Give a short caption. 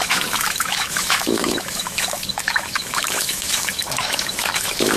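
Catfish flopping in shallow muddy water, making irregular wet slaps and splashes.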